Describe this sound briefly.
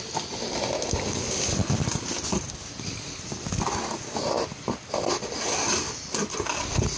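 A cardboard parcel being cut open with a small folding knife and unpacked by hand: scattered scrapes, taps and rustles of cardboard and packing tape.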